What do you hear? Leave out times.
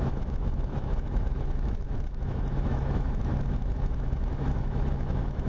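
Freightliner semi-truck engine and road noise heard from inside the cab while cruising, a steady low drone.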